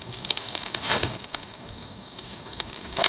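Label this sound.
slime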